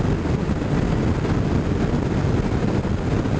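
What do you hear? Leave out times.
Motorcycle cruising at steady road speed: a steady rush of wind buffeting the microphone, over the engine and tyre noise.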